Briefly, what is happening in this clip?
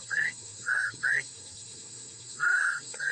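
Shepherd's whistle blown as sheepdog herding commands: two long falling notes.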